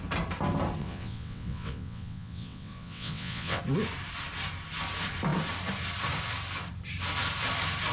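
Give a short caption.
A rag scrubbing over a steel inner fender panel, wiping off old bitumen underseal with lacquer thinner.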